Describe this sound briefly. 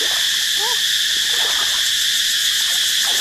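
A dense chorus of frogs and insects calling, a steady high-pitched drone with short lower calls scattered through it.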